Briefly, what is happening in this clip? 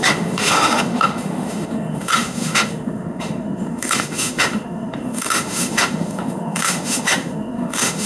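A knife chopping chillies on a cutting board.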